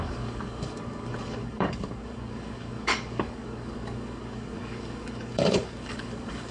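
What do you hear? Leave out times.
Scattered knocks and clinks of cookware as a pan and its glass lid are handled on a glass-top electric stove.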